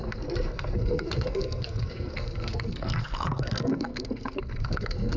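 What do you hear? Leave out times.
Water sloshing and bubbling, heard underwater through a GoPro in its waterproof housing: a muffled low rumble scattered with many small clicks and gurgles.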